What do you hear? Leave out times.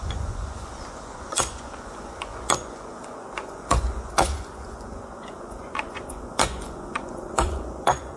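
Hatchet chopping into the base of an upright wooden pole: about a dozen sharp strikes at an uneven pace.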